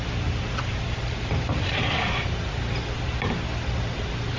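Wooden stir stick stirring thick oil-based paint in a paint can, with a few light clicks of the stick against the can, over a steady low hum.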